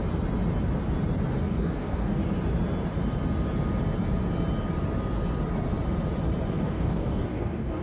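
Steady low rumbling ambient noise, like wind or air handling, with faint steady high tones over it.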